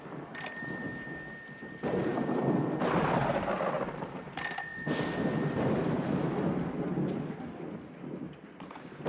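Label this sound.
telephone bell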